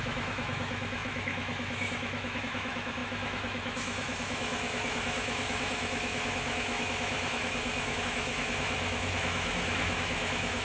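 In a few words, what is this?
spray gun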